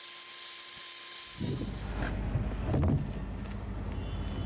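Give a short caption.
Cordless drill spinning a wire wheel brush against a metal propeller hub, scrubbing it clean before it is painted: a steady motor whine under a loud scratchy hiss.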